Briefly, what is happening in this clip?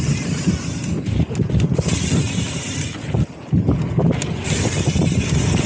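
Mountain bike rolling fast down a packed-dirt singletrack: the tyres rumble on the dirt, with many short knocks and rattles as the bike goes over bumps.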